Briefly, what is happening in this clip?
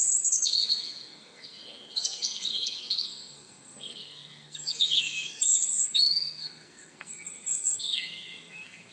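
Birds chirping and calling.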